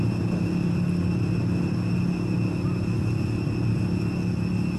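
Steady outdoor background drone: a low rumble and hum with thin, steady high-pitched tones over it, and no distinct sound standing out.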